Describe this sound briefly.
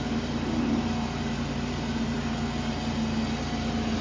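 Cook's board edger running on a test run of its new carbide-tipped saw blades, cutting the bark edges off a slab as it feeds through.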